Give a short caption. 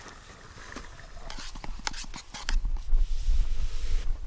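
Scattered clinks and scrapes of a utensil against a camp pot or mug.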